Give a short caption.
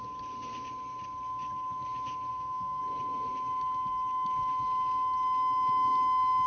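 Small speaker driven by a TL072 inverting op-amp amplifier, playing a steady sine-wave test tone from a signal generator.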